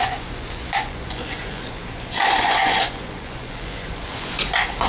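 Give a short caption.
Homemade reel-in grappling hook being used.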